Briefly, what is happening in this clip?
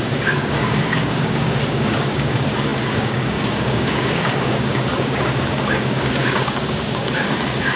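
Automatic socket assembly machine running: a steady hum from its vibratory bowl feeders and drives, with short clicks and snaps from its air-driven actuators and tones that switch on and off.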